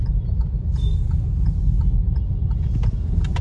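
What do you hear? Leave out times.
Steady low rumble of a car's engine and tyres on a wet road, heard from inside the cabin while driving, with a few faint ticks.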